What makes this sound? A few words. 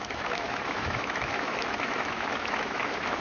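crowd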